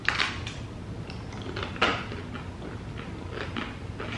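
Bites into Klondike Krunch chocolate-coated ice cream bars: the thin chocolate shell snaps sharply twice, about half a second and one and a half seconds in, followed by softer crackling as it is chewed.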